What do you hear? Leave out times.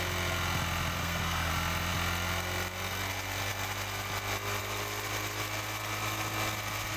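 Honda Dream Yuga's 110 cc single-cylinder four-stroke engine idling while its carburetor is adjusted for mileage.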